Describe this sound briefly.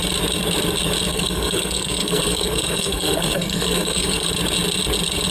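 Steady wind rush and rumble on a bike-mounted camera, with the rolling crunch of tandem mountain bike tyres on a gravel road.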